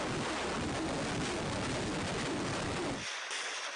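Truck-mounted multiple rocket launcher firing a salvo: a loud, continuous roar of rocket launches that cuts off suddenly near the end.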